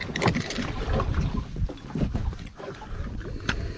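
Wind buffeting the microphone and water lapping at a small boat's hull, with a few light knocks.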